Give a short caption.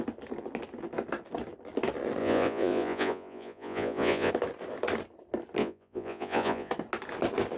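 Plastic and card doll packaging handled and pulled open by hand: irregular rustling, crinkling and clicking.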